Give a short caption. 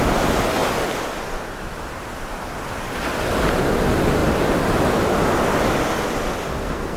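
Ocean surf breaking and washing up a sandy beach close by.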